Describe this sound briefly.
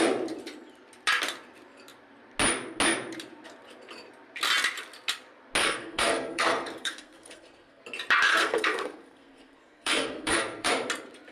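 Hammer striking a chisel against brick, cutting a channel in a brick wall for electrical wiring: sharp blows in short groups with pauses between.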